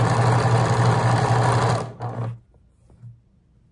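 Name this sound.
sewing machine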